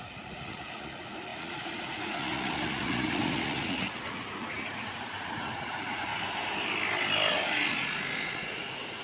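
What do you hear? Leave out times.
Heavy diesel trucks, among them loaded dump trucks, passing close by one after another.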